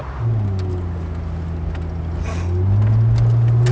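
Plymouth Prowler's 3.5-litre V6 running steadily at low revs, then revving up and getting louder about three seconds in as the car accelerates. It is heard from the open cockpit, with road and wind noise underneath.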